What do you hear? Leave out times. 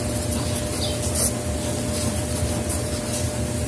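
Pen writing on paper: faint, scratchy strokes as numbers are written, over a steady low electrical hum.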